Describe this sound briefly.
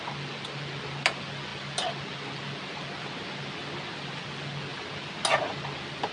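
Metal ladle clinking and scraping against an aluminium wok while soup is stirred.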